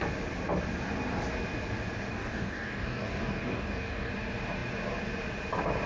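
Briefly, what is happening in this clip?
Heavy marble slabs being stood against a stack, knocking stone on stone.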